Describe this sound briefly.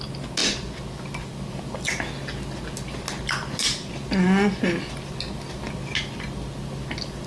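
Close-miked chewing and mouth sounds of eating a mussel, with scattered sharp clicks of mussel shells handled in a glass bowl.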